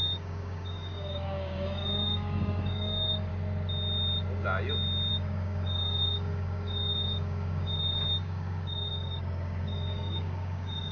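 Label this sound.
excavator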